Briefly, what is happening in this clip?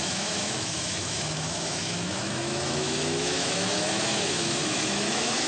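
Several demolition-derby cars revving their engines hard, the pitch of each rising and falling unevenly, over a continuous rushing hiss from wheels spinning in tire smoke.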